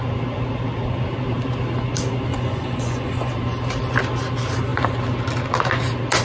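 Sticker handling: scattered light clicks and ticks of metal tweezers and a clear plastic sticker sheet against the planner page, one about two seconds in and several more in the second half, the sharpest near the end, over a low steady hum.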